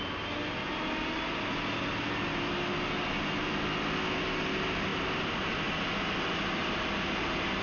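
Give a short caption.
Cummins ISMe-335E-30 six-cylinder diesel engine (10.8 litres, Euro 3) of a Transbus Trident III bus running under way.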